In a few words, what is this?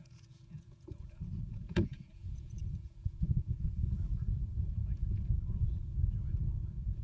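wind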